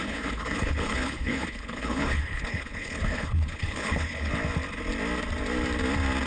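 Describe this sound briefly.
Dirt bike engine revving up and down as the bike rides and climbs a rocky trail, with sharp knocks and clatter from the bike hitting rocks.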